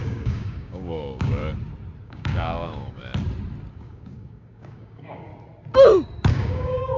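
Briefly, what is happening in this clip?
A basketball dribbled and bouncing on a hardwood gym floor in a large indoor gym, with men's voices over it.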